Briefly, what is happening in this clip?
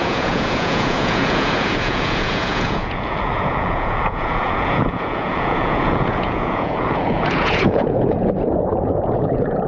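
Whitewater rapids rushing and splashing around a kayak running the channel, with wind buffeting the microphone.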